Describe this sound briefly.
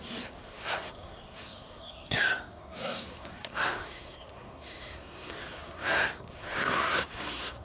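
A young woman's heavy, uneven breathing.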